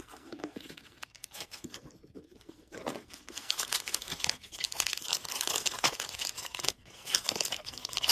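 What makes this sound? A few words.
wrapper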